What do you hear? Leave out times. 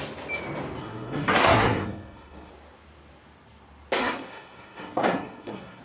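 Footsteps and door sounds inside a building.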